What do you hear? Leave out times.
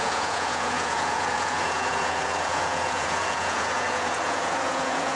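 Heavy Soviet KrAZ truck running steadily as it drives slowly past, towing a loaded low-loader trailer, with a low engine hum under loud running noise.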